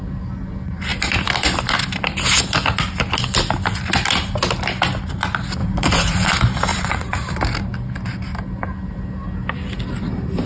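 A paper banknote, a Bulgarian 5-leva note, rustling and crackling as hands flex it and turn it over. A dense run of crisp crackles starts about a second in and stops at about eight seconds, with a few faint ones near the end.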